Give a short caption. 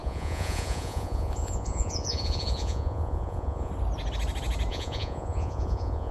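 Several faint, high chirping calls of small birds over a low, steady rumble.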